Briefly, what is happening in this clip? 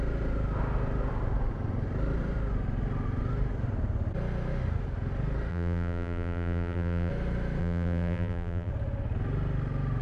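Honda CRF300 Rally's single-cylinder engine running as the motorcycle rolls along at low speed, a steady rumble with small rises and falls in pitch.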